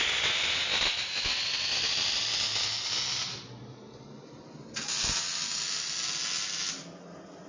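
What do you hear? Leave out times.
Two long bursts of steady hissing.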